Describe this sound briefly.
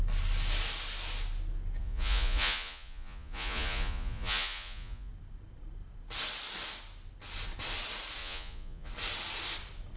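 Pen-style sandblaster gun fed from a pressure pot, blasting abrasive onto stencilled glass in about a dozen short hissing bursts of varying strength.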